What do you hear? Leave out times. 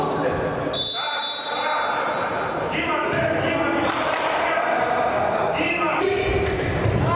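Futsal players' voices calling and talking in a reverberant sports hall, with the ball's kicks and bounces on the hard floor.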